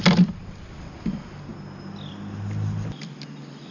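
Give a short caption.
Handling noise as a smallmouth bass is landed and unhooked in a kayak. A steady low hum runs under scattered faint clicks.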